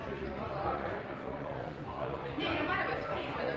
Hosingen, Luxemburg - Hosingen, nature park house, summer fair, beer tent
Auf dem Sommer-Familienfest des Naturpark Hauses in einem Bierzelt.
Der Klang von Stimmen. Im Hintergrund Klänge des Wasserorchesters.
At the summer family fair of the nature park house inside a beet tent. The sound of voices. In the background sounds of the water orchestra.